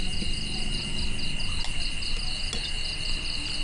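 Crickets and other insects chirping: a steady high ring and a fast, evenly pulsing chirp. Two brief sharp clinks about two and three seconds in are a spoon against a ceramic bowl as fish sauce is scooped.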